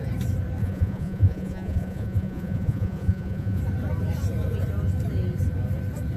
Aeroplane Cabin
Loopable recording of ambience in the cabin of an aeroplane prior to takeoff, with engine noise and voices of passengers. TUI flight from Manchester July 2018, 737 (I think). Recorded with Voice Recorder on a Samsung Galaxy S8 smartphone and edited with Adobe Audition.
airplane, cabin, people, transport